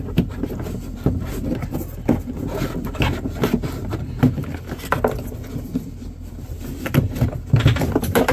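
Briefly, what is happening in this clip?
Wiring harness and its plastic connectors being fed through a hole in a plastic dash panel.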